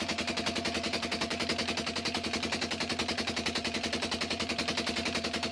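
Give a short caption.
Old single-cylinder stationary diesel engine running steadily under load, driving a water pump. Its exhaust fires in a rapid, even chug of repeated knocks.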